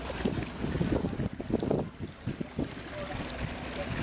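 Wind rumbling on the microphone aboard a small boat moving across open water, in irregular low gusts for the first three seconds and then steadier.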